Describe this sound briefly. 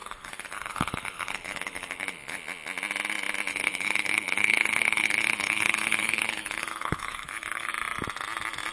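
RYTM 2.5cc model diesel engine with a 9x6 propeller running flat out on a test stand, a steady high-pitched buzz.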